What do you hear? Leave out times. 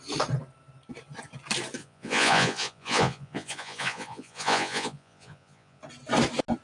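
Foil trading-card pack wrappers crinkling and tearing as packs are ripped open and the cards handled, in quick irregular rustles and rips. A low rumble runs under a few stretches of the handling.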